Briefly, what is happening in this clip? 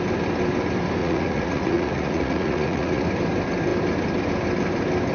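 1977 GMC Motorhome's V8 engine idling steadily with the dash air-conditioning compressor engaged, during a refrigerant recharge.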